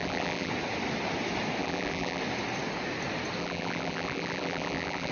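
Steady rush of a shallow river's flowing water.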